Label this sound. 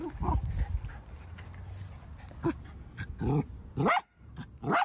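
dog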